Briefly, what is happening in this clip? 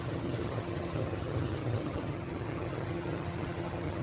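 A steady low mechanical hum, with faint soft scrapes of a silicone spatula stirring biscuit powder and milk into a batter in a plastic bowl.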